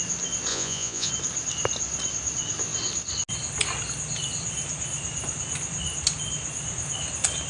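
Crickets chirping: a steady high trill with a lower chirp repeating evenly a few times a second, faint throughout. A few soft clicks stand out here and there.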